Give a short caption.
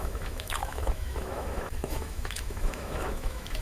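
Close-miked eating sounds: chewing and lip smacking over mouthfuls of hand-eaten rice and chicken, with many small wet clicks throughout.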